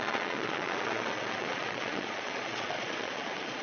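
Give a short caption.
OO gauge model Britannia locomotives and their trains running on the layout's track: a steady whirr and rumble of electric motors and wheels on rail.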